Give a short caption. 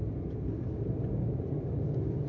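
Steady low rumble in the cabin of an Embraer E190 taxiing after landing: its turbofan engines at idle and the airliner rolling along the taxiway.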